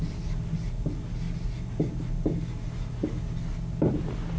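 Dry-erase marker writing on a whiteboard: a handful of short taps and strokes, the sharpest about four seconds in, over a steady low room hum.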